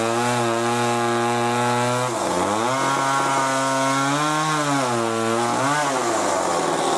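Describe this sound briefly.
Gas chainsaw running and cutting into wood while carving.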